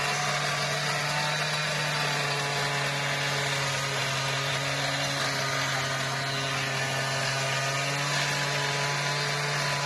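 An engine running steadily: a constant low hum under a loud, even hiss, with no change in speed.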